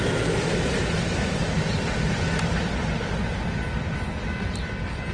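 Freight train with a trailing BNSF diesel locomotive and covered hopper cars rumbling over the rails as it moves away. The engine hum and wheel noise fade gradually.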